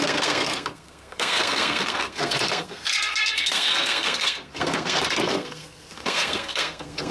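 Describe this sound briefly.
Scrap metal clanking and scraping as pieces are dragged out of a pickup truck bed and thrown onto a scrap pile, with several sharp metal clanks.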